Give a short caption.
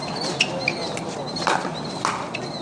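Pickleball paddles striking the hard plastic ball: sharp pops at irregular intervals.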